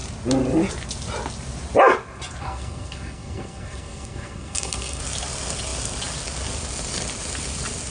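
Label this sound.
wood fire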